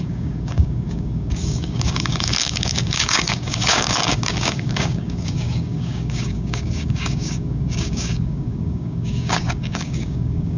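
A stack of Allen & Ginter baseball trading cards flipped through by hand, the cards flicking and sliding against each other. A louder run of rustling comes about two and a half to four and a half seconds in.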